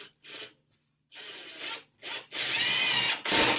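Cordless power driver sinking a 1 3/4-inch star-drive wood screw into pine: a few short bursts of the motor, then a longer steady run with a wavering whine. It ends near the close with a loud rattling burst as the screw drives home.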